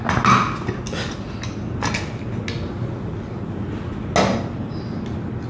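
Sharp clicks and knocks of the hard plastic parts of a scanner's gooseneck stand being handled and screwed together, the holder cup twisted onto the end of the ribbed gooseneck arm. There are a few scattered taps, the loudest under half a second in and another about four seconds in.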